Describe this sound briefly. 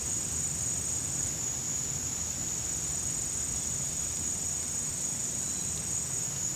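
Steady, high-pitched, unbroken drone of insects.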